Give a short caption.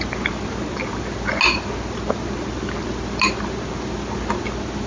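Metal spoon clinking against a ceramic cereal bowl at irregular intervals as spoonfuls are scooped.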